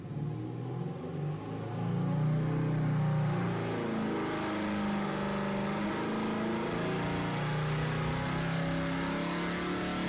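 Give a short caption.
Chevy 383 stroker small-block V8 with MSD Atomic fuel injection running on an engine dyno.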